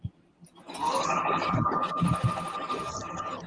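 Singer electric sewing machine running for about three seconds, starting about half a second in and stopping near the end, with a steady motor tone as it stitches a seam.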